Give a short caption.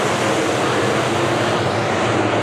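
A pack of dirt-track sport modified race cars running at racing speed: loud, continuous engine noise that swells and fades as the field comes past and goes round the oval.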